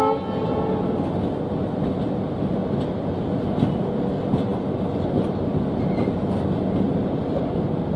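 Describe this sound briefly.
Passenger train running at speed, a steady rumble with wheels clicking over rail joints, heard from an open coach door.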